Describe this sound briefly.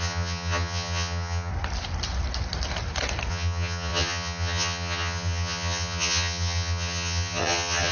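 A cut tree giving scattered cracks and snaps.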